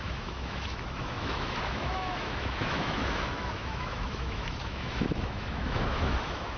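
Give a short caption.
Sea waves washing onto a beach.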